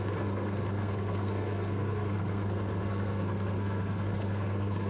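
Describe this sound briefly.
Drill press running with a steady low hum as a 4 mm twist drill bores a deep hole into St3 mild steel.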